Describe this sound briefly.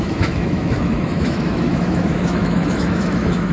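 Stainless-steel passenger cars of a Cuyahoga Valley Scenic Railroad train rolling past a grade crossing: a steady rumble of wheels on rail.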